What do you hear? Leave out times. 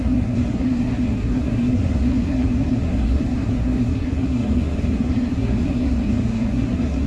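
Steady machine hum with one strong low tone and a faint low rumble, unchanging throughout.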